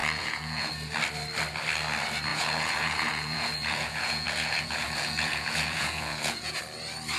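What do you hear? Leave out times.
Radio-controlled model helicopter flying aerobatics: its engine and main rotor run steadily with a fluttering blade chop, while the higher rotor sound sweeps up and down in pitch as it manoeuvres.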